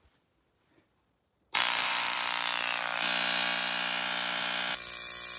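Spark gap of a homemade 40-watt neon-sign-transformer Tesla coil firing: a sudden, loud, harsh electric buzz cuts in about one and a half seconds in, after near silence, and shifts in tone twice.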